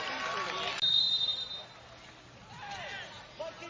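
Indistinct shouts and voices from players and spectators around a soccer pitch, picked up by field-level microphones. A brief, thin, steady high tone sounds about a second in.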